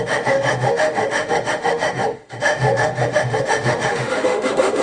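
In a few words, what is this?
hand file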